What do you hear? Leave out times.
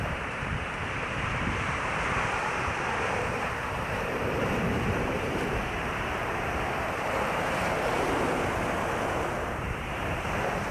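Ocean surf breaking and washing through the shallows.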